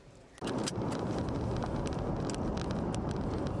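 Loud, steady road and wind noise inside a moving car's cabin, cutting in suddenly about half a second in.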